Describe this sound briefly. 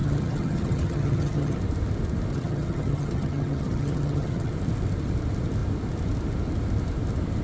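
Steady road noise of a car driving on a highway, heard from inside the cabin: a low, even rumble of tyres and engine.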